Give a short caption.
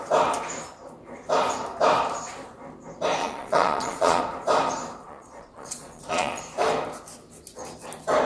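A knife chopping fish on a thick wooden chopping block.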